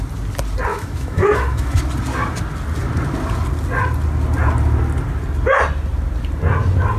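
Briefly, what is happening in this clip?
Rough collie puppies about 39 days old giving short yips and squeaks.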